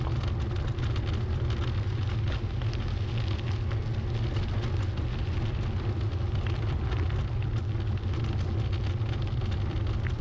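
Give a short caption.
Wind rumbling on the microphone of a moving bicycle, with tyre noise from the path: a steady deep rumble with scattered small crackles.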